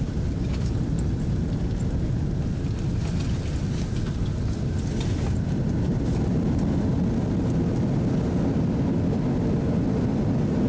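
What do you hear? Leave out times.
Loud, steady low rumble inside the cabin of an Airbus A330-300 during its landing rollout with the spoilers up: the Rolls-Royce Trent 772B engines and the wheels running on the runway.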